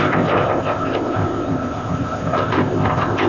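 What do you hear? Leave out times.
Caterpillar hydraulic excavator's diesel engine running steadily under digging load.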